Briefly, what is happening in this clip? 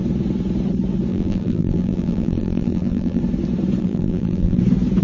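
SOMODE vibration plate exercise machine running with a person standing on it: a steady low motor hum.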